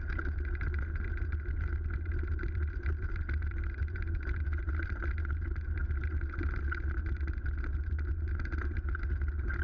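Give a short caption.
GT DHI downhill mountain bike rolling down a snowy trail, heard through a GoPro fixed to the bike.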